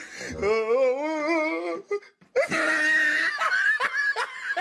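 A wavering, drawn-out voice, then after a short break a burst of high-pitched laughter in quick rising "ha" pulses, several a second.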